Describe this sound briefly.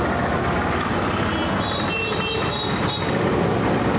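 A paratha sizzling steadily in oil on a large flat iron tawa, against the hum of passing road traffic.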